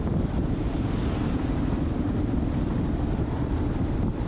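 Steady wind noise buffeting the microphone of a helmet-mounted camera on a moving vehicle, with low road rumble underneath.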